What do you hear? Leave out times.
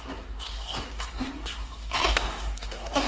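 Biting into and chewing blocks of coloured frozen ice: a dense, continuous run of crunches close to the mouth.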